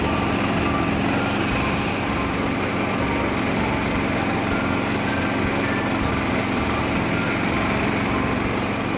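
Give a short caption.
Agrojet ride-on garden tractor running steadily under load, its engine and mower deck mulching grass and fallen leaves.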